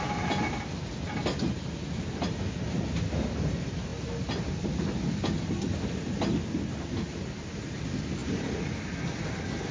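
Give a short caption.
Trailing GE C44-9W diesel locomotives of a freight train rolling past close by: steady diesel and wheel rumble with rapid clicking of wheels over the rails.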